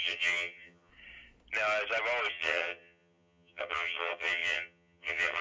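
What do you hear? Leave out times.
Speech only: a person talking in short phrases with brief pauses. The voice sounds thin and narrow, like a telephone line.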